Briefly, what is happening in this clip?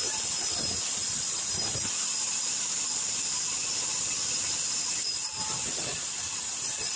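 Sawmill band saw running and cutting through a log lengthwise into boards: a steady high-pitched hiss from the blade in the wood, with a few low knocks as the cut board is handled.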